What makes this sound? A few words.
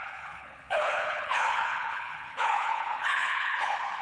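dog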